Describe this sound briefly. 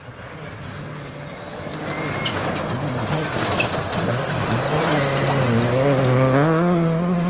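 Rally cars on a gravel stage, their turbocharged four-cylinder engines revving hard.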